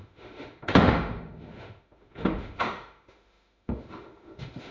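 Wooden pre-hung interior door being swung and shut in its new frame: a series of knocks and thuds as the door meets the jamb and latches. The loudest shut comes about half a second in, with several more over the next few seconds.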